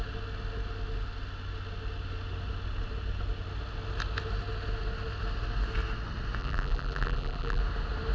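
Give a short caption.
Motor vehicle driving at a steady pace: a constant low rumble of engine and road noise with a steady hum over it, and a few faint clicks.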